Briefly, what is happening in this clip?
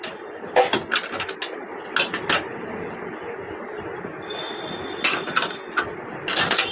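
Computer cables and plastic connectors being unplugged and pulled out of a metal desktop PC case: scattered clicks, rattles and scrapes against the sheet-metal chassis, over a steady background hum.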